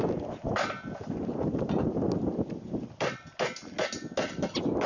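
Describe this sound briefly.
A steel barrel being set back over a burning stump with a few heavy hollow knocks.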